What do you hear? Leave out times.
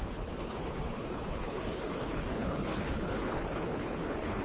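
Ocean surf breaking steadily on a sandy beach, a continuous wash of waves that swells and eases, with wind rumbling on the microphone.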